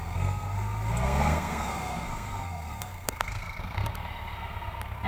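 JCB 3DX backhoe loader's diesel engine working under load as the front bucket pushes and levels soil; its pitch climbs about a second in and then eases back, with a couple of sharp clicks about three seconds in.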